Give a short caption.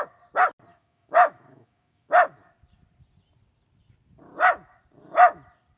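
Wire-haired dachshund barking at a snake.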